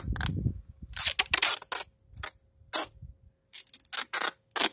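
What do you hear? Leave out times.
Duct tape being ripped off the roll again and again in short and longer pulls, with bumps from handling the roll and cable.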